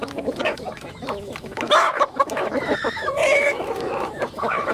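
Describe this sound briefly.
A flock of chickens, hens and roosters, clucking and calling while they feed, with many quick taps of beaks pecking grain from the trough.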